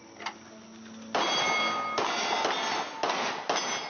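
Glock 17 Gen4 9mm pistol firing five shots at AR500 steel plates over about two and a half seconds, starting about one and a half seconds in, each shot followed by the ring of a struck plate.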